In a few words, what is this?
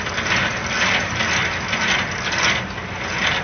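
trailer landing gear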